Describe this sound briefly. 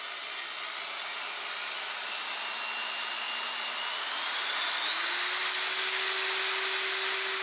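Chicago Electric half-inch heavy-duty low-speed drill turning an empty three-roller grain mill.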